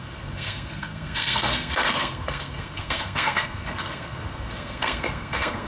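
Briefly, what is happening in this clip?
Small plastic knocks, clicks and rustles from LEGO robots being handled and set down in a plastic toy arena.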